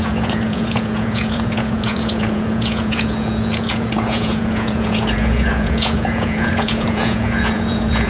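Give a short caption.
Close-up wet eating sounds of a person slurping and chewing instant noodles, with many small lip-smacking clicks over a steady low hum.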